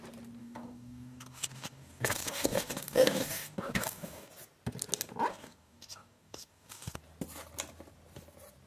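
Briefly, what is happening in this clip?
Packing tape on a cardboard box being slit and torn with a small knife, and the cardboard flaps pulled open and rustling, in irregular bursts with quiet pauses between.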